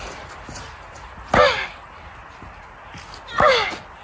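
Two tennis forehand strokes about two seconds apart. Each is a sharp hit with a short vocal grunt that falls in pitch.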